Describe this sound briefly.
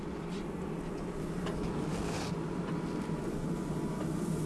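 Pellet smoker running with a steady low hum from its fan while it heats up. A few light clicks come from the pork shoulders and a thermometer probe being set on the metal grate.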